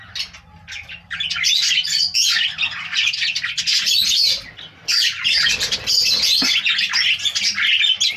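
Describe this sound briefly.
A flock of budgerigars chattering and warbling: many overlapping chirps and squawky notes in long runs, with a few short lulls.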